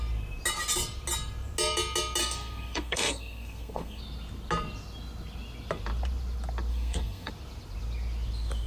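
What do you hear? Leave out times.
A metal teaspoon stirring tea in a metal camping mug, clinking and ringing against its sides.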